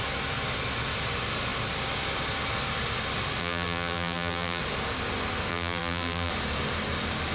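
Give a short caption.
Excavator-mounted OMS vibroflot (depth vibrator) running in the ground while building a stone column, along with the excavator's diesel engine: a steady, loud mechanical din with a strong hiss.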